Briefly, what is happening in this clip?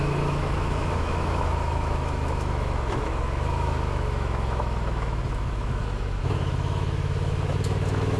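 Adventure motorcycle engine running steadily at low road speed on a gravel road, with tyre and wind noise over it; the engine note eases off briefly a few times.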